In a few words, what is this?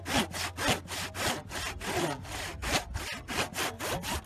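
hand saw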